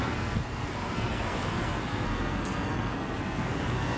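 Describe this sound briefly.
Steady road and traffic noise heard from the open-top upper deck of a moving double-decker bus, the rumble of engines and tyres in city streets.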